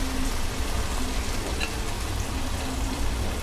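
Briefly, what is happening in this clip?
Batter-coated cauliflower florets deep-frying in hot sunflower oil.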